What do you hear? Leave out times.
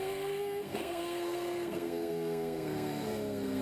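Holden Commodore VE V8 Supercar's V8, heard from inside the cockpit.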